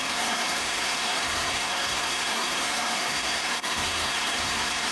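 KitchenAid stand mixer running at medium-high speed, its motor giving a steady whine as the whisk beats eggs and sugar into a pale, airy batter. The sound drops out for an instant almost four seconds in.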